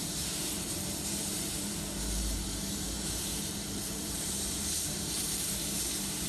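Chicken pieces sizzling steadily in an oiled grill pan on a gas flame, the sizzle swelling a few times as they are turned over with metal tongs, over a steady low hum.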